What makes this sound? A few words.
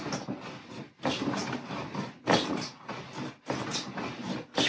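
hand plane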